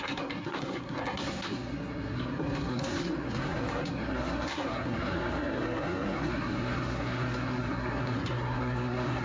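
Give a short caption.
Daewoo excavator running steadily as it works.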